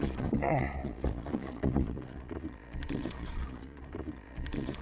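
Spinning reel cranked in uneven spurts against a hooked fish pulling hard on a bent rod, with sharp clicks throughout.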